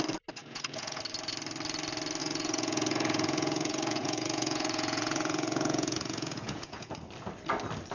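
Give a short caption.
Corded Dongcheng electric demolition hammer running.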